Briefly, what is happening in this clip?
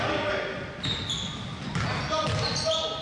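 A basketball bouncing repeatedly on a hardwood gym floor as it is dribbled, with short high sneaker squeaks, echoing in a large gym.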